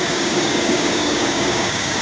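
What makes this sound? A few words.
train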